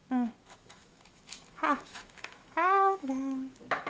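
A woman's short wordless vocal sounds, three in all, the last a two-part tone that drops and holds. Near the end comes the crinkle of plastic shrink-wrap on a CD case being handled.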